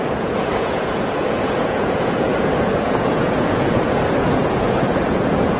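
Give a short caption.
Rough sea: heavy surf breaking continuously in a steady rush of noise, with strong wind.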